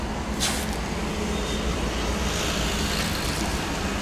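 Steady rumble of street traffic, with a brief hiss less than a second in.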